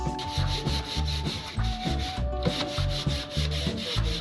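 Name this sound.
sandpaper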